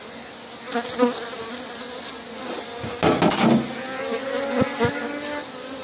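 Honeybees buzzing inside an opened hive, a low steady hum that grows louder in the second half, with sharp clacks and knocks of hive parts being handled, the loudest a cluster about three seconds in. The buzzing shows the colony is still well populated despite showing no flight activity.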